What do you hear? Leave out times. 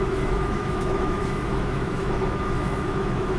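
Inside a BTS Skytrain Green Line carriage running along the elevated track: a steady rumble of the train in motion with a steady whine over it.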